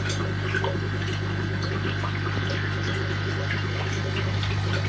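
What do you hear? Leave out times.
Aquarium water bubbling and trickling over a steady low hum, with many small ticks and pops scattered through it.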